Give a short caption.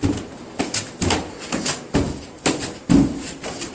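Footsteps thudding on stairs in an enclosed stairwell.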